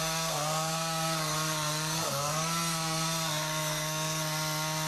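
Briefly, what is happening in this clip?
New West 628 two-stroke chainsaw sawing into a sengon trunk.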